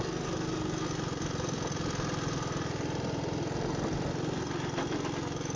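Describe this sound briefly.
Three-wheeler ATV engine running loud and steady, heard up close.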